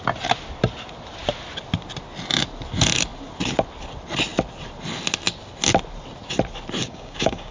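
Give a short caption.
Fixed-blade bushcraft knife shaving thin curls off a wooden stick to make a feather stick: a long run of quick, irregular scraping strokes.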